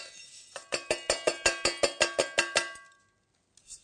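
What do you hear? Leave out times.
A metal strainer knocked rapidly against the rim of a stainless steel saucepan, each knock ringing, to shake drained rice into the pan. Two runs of quick knocks.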